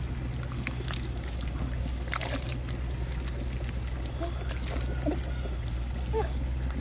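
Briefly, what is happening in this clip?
Hands digging and squelching in wet mud at the water's edge, with water trickling and small wet clicks and splashes scattered throughout. A thin steady high tone runs underneath.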